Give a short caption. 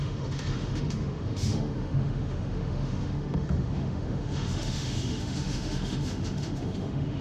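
Dry roasted gram dal clinking and rattling as a steel tumbler scoops it from a steel tray.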